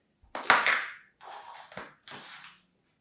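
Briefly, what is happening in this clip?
Close-up handling of kinetic sand and plastic sand molds: short crunchy scrapes and crumbling of the sand, with several hollow knocks.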